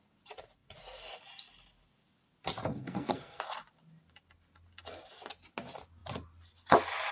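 A paper card being handled and turned over on a wooden tabletop while being stitched with thread, giving several bursts of rustling and rubbing.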